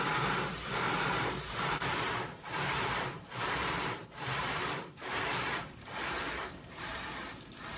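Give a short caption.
Tunnel car wash equipment spraying water and foam onto a car, heard from inside the car, over a low machine hum.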